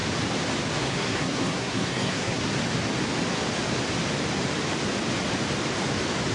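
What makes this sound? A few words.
waterfall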